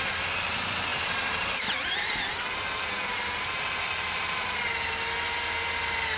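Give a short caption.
Cordless drill spinning a homemade hole saw, a steel sleeve with filed teeth, into a weathered wooden fence board to cut around a ring shank nail.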